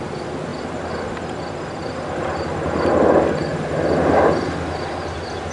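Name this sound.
insects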